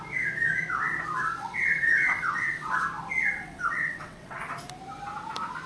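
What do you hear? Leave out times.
Caged songbirds singing a continuous run of short chirping phrases.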